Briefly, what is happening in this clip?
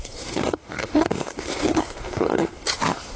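A person biting and chewing crushed ice.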